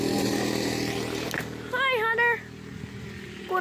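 ATV (four-wheeler) engine running at idle, with a click about one and a half seconds in; the engine sound drops quieter a little before three seconds in.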